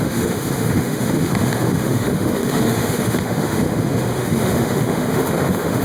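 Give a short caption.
A dog sled running at speed over a packed-snow trail: a steady rushing noise of the sled on the snow and wind on the microphone.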